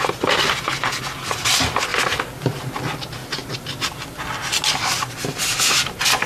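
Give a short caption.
Paper rustling and scraping as a greeting card and its paper envelope are handled and slid across a countertop.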